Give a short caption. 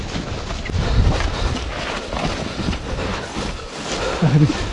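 A runner's footsteps on a snowy trail, a steady run of footfalls close to the microphone.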